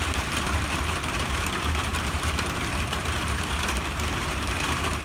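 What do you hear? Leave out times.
Outdoor background noise full of dense, fine ticking and crackling over a low rumble.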